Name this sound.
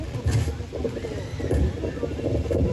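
drum kit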